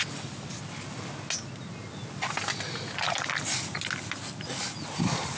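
Particle bait of hemp seed and tiger nuts being stirred in a plastic tub: short clicks and small clusters of rattling as the seeds and nuts shift against each other and the tub.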